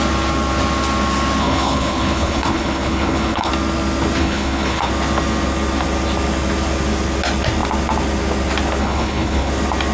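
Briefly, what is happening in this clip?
Steady low hum with a few faint steady tones, with scattered short sharp clicks and knocks from a handheld camera and the fittings it brushes past.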